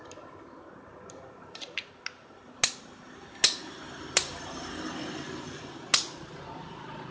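Rocker on/off switch of a plastic E27 lamp-socket plug adapter clicking: four sharp clicks, the first three about three-quarters of a second apart and the last nearly two seconds later. A few lighter plastic clicks from handling come just before.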